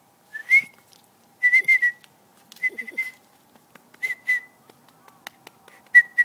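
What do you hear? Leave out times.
A person whistling short, high notes, alone or in quick groups of two to four, to call an Italian greyhound.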